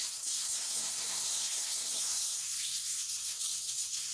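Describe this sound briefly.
Kitchen sink tap running while hands are washed under it.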